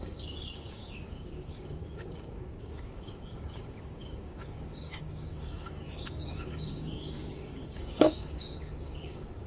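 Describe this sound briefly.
Woodland birds singing, with quick series of short high chirps repeating through the whole stretch. A few sharp knocks of a small hatchet biting into a green wood stick.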